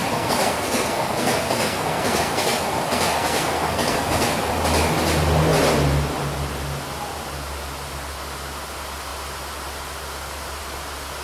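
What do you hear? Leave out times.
Indian Railways express train with LHB coaches passing at full speed: a loud rush of wheels on rail with a regular clickety-clack over the rail joints.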